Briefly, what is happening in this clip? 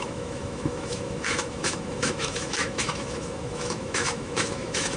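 A deck of tarot cards being shuffled in the hands.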